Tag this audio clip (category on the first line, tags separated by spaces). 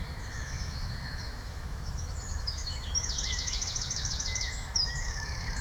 Soundscapes > Nature
phenological-recording field-recording natural-soundscape soundscape alice-holt-forest nature meadow raspberry-pi